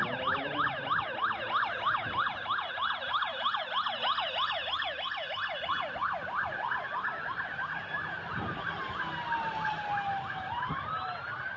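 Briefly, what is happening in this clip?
Sirens of several police vehicles in a passing convoy, sounding together.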